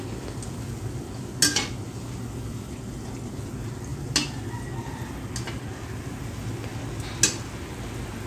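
Batter-coated Oreos deep-frying in oil in a steel wok, a low steady sizzle. A metal spatula clinks sharply against the pan three times as it turns them.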